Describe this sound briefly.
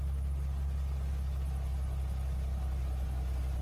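1948 Bedford truck's six-cylinder engine running steadily under way, heard from inside the cab as a loud low drone.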